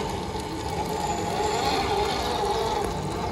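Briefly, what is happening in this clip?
Electric motors and geared drivetrains of radio-controlled scale crawlers, including a Traxxas TRX-4, whining steadily as they drive, the pitch wavering with the throttle.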